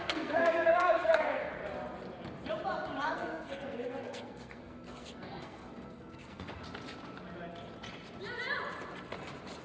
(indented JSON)
{
  "title": "Campiello Pisani, Venezia VE, Italy - Campiello Pisani",
  "date": "2022-09-17 14:00:00",
  "description": "Kids playing football in the campo outside the conservatory of Venice.\nTascam portable recorder + Soundman OKM",
  "latitude": "45.43",
  "longitude": "12.33",
  "altitude": "9",
  "timezone": "Europe/Rome"
}